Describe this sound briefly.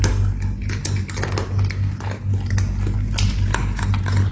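Several cats crunching dry dental-care kibble, a dense, irregular run of small crunches and clicks, over a steady low hum.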